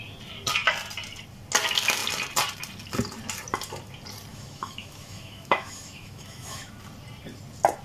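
Wooden spatula scraping and tapping a nonstick saucepan while caramel is poured from it into a loaf tray: scattered scrapes and light knocks, the loudest near the end.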